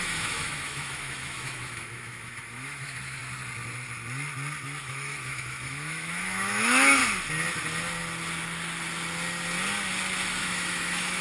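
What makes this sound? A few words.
snowmobile engine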